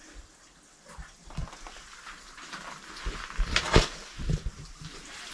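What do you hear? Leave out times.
Irregular footsteps, scuffs and knocks of a hiker picking her way over rock and shallow water in a mine entrance.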